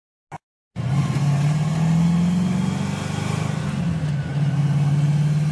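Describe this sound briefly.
Stick-shift Mustang engine heard from inside the cabin while driving.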